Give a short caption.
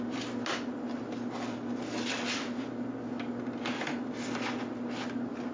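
Plastic screen bezel of a Dell XPS L501X laptop being pried off the display lid by hand: irregular sharp clicks and snaps as its retaining clips pop loose.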